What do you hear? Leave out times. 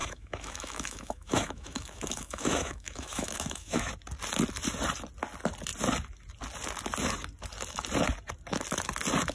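Soft, fluffy DIY clay slime (clear slime mixed with clay) being squeezed and stretched by hand.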